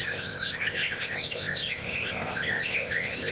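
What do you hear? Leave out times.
Several caged white-rumped shamas (murai batu) singing at once, a dense, continuous tangle of overlapping rapid whistles, chirps and trills, with a murmur of human voices underneath.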